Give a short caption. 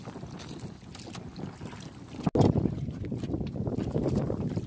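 Wind buffeting the microphone aboard a small outrigger fishing boat: an uneven rumble that swells and fades.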